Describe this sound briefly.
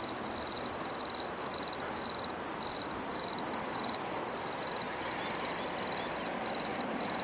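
A cricket chirping: a high, evenly repeated chirp that keeps up without a break.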